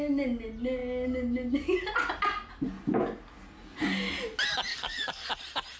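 A young woman sings a wordless tune on a held, stepping voice for about two seconds, then breaks into laughter, ending in a run of quick short laughs.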